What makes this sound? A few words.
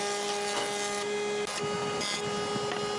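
mortiser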